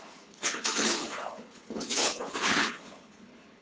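A karateka in a cotton uniform moving through blocks and punches of a basic series: three short rushing noises, about one, two and nearly three seconds in, as he turns and strikes.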